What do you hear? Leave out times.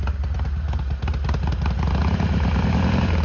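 Harley-Davidson XL1200C Sportster's 1200 cc V-twin running through aftermarket mufflers, given a series of short throttle blips that rise and fall in pitch.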